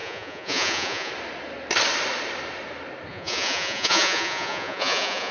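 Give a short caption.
10 m match air pistols firing: about twenty sharp shots at irregular intervals, several shooters firing one after another. Each shot has a short reverberant tail from a large hall.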